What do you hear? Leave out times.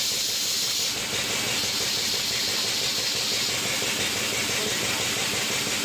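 Truck tyre changing machine at work, hissing steadily with a machine running underneath.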